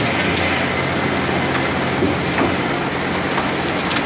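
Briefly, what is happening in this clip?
An engine runs steadily while a concrete pump works a pour.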